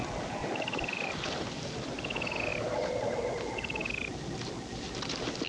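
Swamp creature ambience from the film's Dagobah scenes: a short, slightly falling chirping trill repeats about every one and a half seconds over a steady hiss. A few sharp clicks come near the end.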